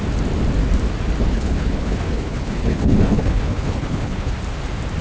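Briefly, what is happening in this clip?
Heavy rain falling steadily, with low rolling thunder rumbling underneath.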